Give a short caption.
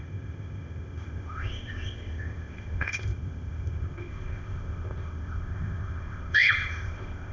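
Cockatiels giving several short, separate chirps.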